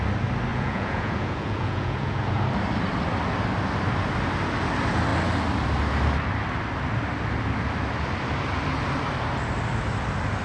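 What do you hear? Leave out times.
Road traffic passing close by, cars and vans rushing past one after another.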